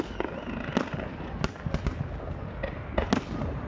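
Aerial fireworks bursting: an irregular series of about eight sharp bangs, some in quick pairs, over a constant background rumble of more distant bursts.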